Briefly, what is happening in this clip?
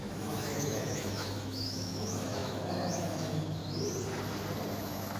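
High-pitched electric motor whine of a 1/12-scale RC car, rising and falling in pitch again and again as the car accelerates and slows around the track.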